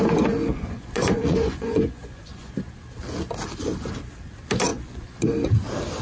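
Bernina 770 sewing machine stitching in a few short, slow bursts with pauses between, as quilting along a ruler edge is finished. There is a light click about four and a half seconds in.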